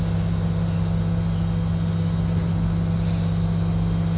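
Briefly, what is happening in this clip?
Rubbish truck's diesel engine running steadily at low speed, with a few short hisses of air from its air brakes.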